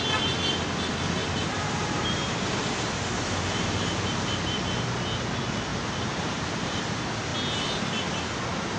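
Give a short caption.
Steady background road-traffic noise with a few short, high toots now and then.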